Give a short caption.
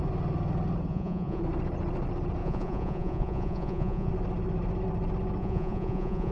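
Auto rickshaw engine running while under way, heard from inside the open cab along with road rumble.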